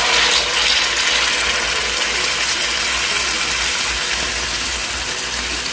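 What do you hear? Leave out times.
Hot water cornbread batter sizzling as it fries in shallow hot oil in a skillet.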